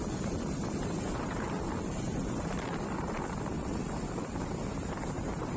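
Steady wind rush buffeting the microphone over road noise from a moving two-wheeler.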